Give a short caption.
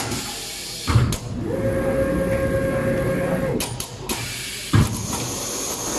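Multihead computerized leather sewing machine stitching car-upholstery leather.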